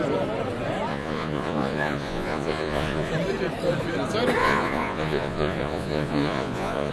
osnabrück, kunsthalle dominikanerkirche, innenhof
vernissagepublikum am buffet - emaf festival 2008
project: social ambiences/ listen to the people - in & outdoor nearfield recordings